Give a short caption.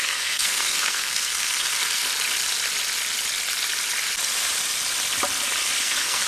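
Whole catfish frying in hot oil in a wide metal pan, the oil sizzling steadily.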